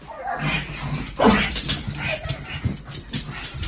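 Pet dogs barking in short calls, the loudest about one and a half seconds in: a dog guarding the food bowls, barking to keep the cat away.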